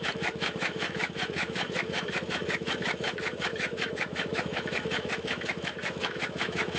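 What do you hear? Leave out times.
Petrol-engine-driven chaff cutter (toka) running steadily, its small engine's rapid even beat mixed with the flywheel blades chopping green fodder.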